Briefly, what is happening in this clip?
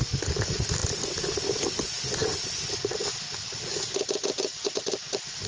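Airsoft gunfire.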